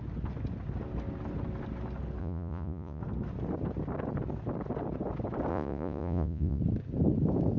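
Wind buffeting the microphone over the rumble of a vehicle driving on a dirt track, growing louder near the end.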